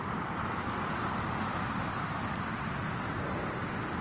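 Steady outdoor background noise, mostly the even hum of road traffic, with a few faint high ticks.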